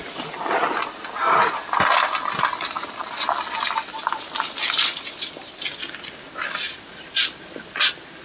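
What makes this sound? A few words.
rooster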